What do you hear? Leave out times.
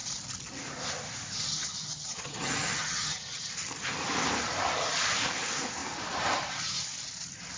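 Hands crushing handfuls of crunchy sand-cement crumble in a basin of water: gritty crunching with grains splashing and pattering into the water.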